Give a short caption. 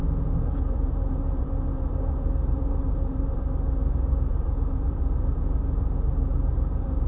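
GE Genesis diesel locomotive idling at a standstill: a steady low rumble with a held hum.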